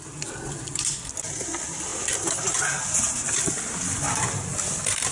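Hiking footsteps on a rocky, icy trail, with trekking pole tips clicking sharply against the rock now and then, about once every second or so.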